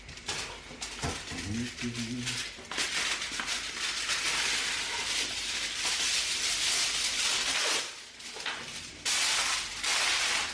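Aluminium foil crinkling and rustling as a sheet is pulled from the roll and handled, then crimped down over the edges of a baking dish, with louder crackling near the end.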